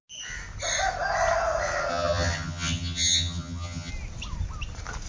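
A rooster crows once: a harsh call of nearly two seconds that starts about half a second in and drops in pitch at the end, with faint calls from other poultry after it. Before that, a low rumble on the microphone cuts off abruptly.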